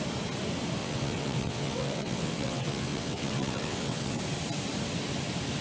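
Steady, even hiss of factory machinery running.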